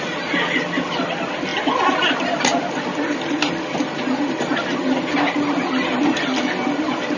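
Indistinct voices over a busy background, with a few sharp clicks and a steady low hum that comes in about halfway through.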